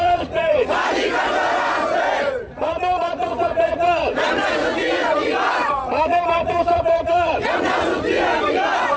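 A large crowd of schoolchildren chants slogans in unison, led by a man at the front, in repeated phrases of about a second and a half with short breaks between them.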